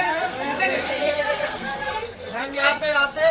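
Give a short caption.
Several voices talking and calling out over each other: photographers shouting directions to someone posing for them.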